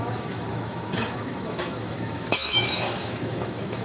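A short, loud, high-pitched squeal about two and a half seconds in, lasting about half a second, over steady background noise.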